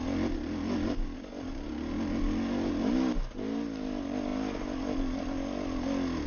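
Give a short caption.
Dirt bike engine running under load, its pitch rising and falling with the throttle as it climbs over rocks.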